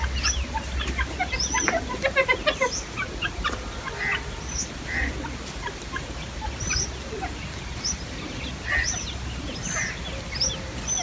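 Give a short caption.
Teetar (francolins) with young calling faintly while they forage: scattered short high chirps throughout and a few soft low clucks.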